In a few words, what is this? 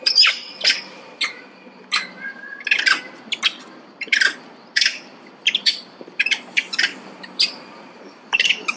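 monkey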